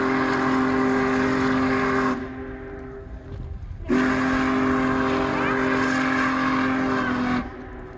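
Union Pacific 4014 Big Boy steam locomotive sounding its whistle: two long, steady blasts, each a chord of several tones. The first cuts off a couple of seconds in, and the second starts about four seconds in and holds for three and a half seconds.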